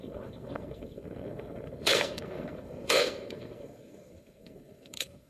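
Shotgun fired twice, about a second apart, over a steady rustling noise. A smaller sharp click follows near the end.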